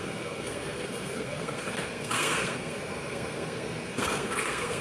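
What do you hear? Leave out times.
Tongs and plastic toy food knocking and rattling against a clear plastic storage bin as a child picks items out.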